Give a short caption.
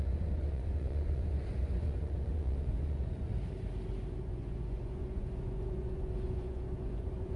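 A ferry's engine running with a steady low rumbling drone.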